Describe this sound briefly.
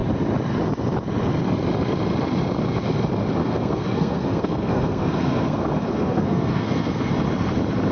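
Steady engine drone and wind rush of a moving vehicle, unbroken throughout.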